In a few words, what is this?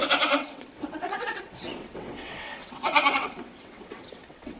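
goat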